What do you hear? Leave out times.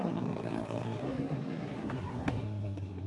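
Engines of vintage racing cars, open-wheel single-seaters among them, passing one after another and revving, their pitch rising and falling.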